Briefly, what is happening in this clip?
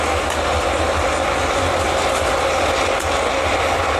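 Bulldozer's diesel engine running steadily, with scattered sharp knocks through it.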